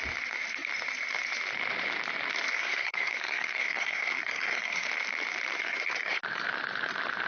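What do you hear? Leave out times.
Outdoor ambience of a steady, high-pitched animal chorus with many small crackling clicks.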